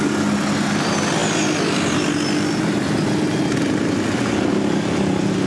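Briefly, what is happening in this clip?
Quad ATV engines running at fairly steady revs, with only small rises and falls in pitch.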